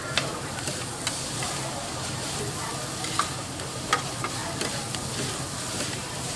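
Flat noodles sizzling on a flat iron griddle as metal spatulas toss them, with sharp clacks of the spatulas striking the griddle every second or so and several in quick succession near the end.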